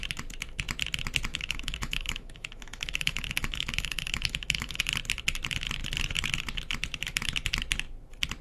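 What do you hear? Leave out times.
Fast, continuous typing on a custom Matrix Falcon 6xv2.0 mechanical keyboard: Tangerine linear switches with Cherry top housings, lubed with Krytox 205g0, on an FR4 half plate under GMK keycaps. It makes a dense stream of keystroke clacks, broken by a few brief pauses.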